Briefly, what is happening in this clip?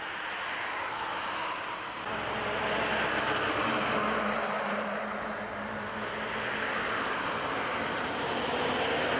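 Autobahn traffic passing at speed: cars and lorries going by one after another, the tyre and wind noise swelling as each passes and fading between, with the low hum of lorry engines.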